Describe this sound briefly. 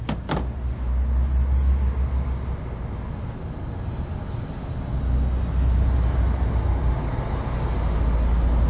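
Steady low rumble of a running motor vehicle engine.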